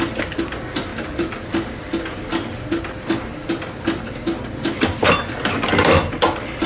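Clamshell heat press pressing a garment to drive out moisture: faint, even ticking about two or three times a second, then a sharp clunk and a short burst of noise near the end as the handle is worked and the press opens.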